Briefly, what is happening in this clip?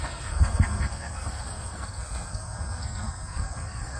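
Outdoor field ambience: a steady high insect drone over a low rumble, with a few short thumps.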